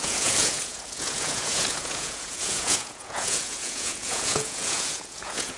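Clear plastic packaging bag crinkling and rustling in irregular bursts as it is pulled off a rain jacket.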